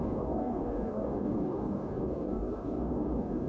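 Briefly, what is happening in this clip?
Twin-engine jet airliner taking off at full thrust: a continuous jet engine noise with a faint high whine.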